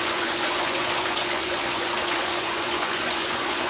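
Steady rushing hiss, like running water, with a faint constant hum underneath.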